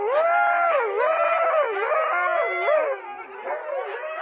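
A husky howling in long wavering calls, its pitch swinging up and down over and over. It grows quieter about three seconds in.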